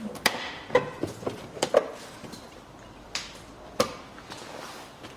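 Sharp plastic clicks and knocks as a tool pries the push-in clips out of a plastic wheel-arch liner: a quick run of them in the first two seconds, then two more a little later.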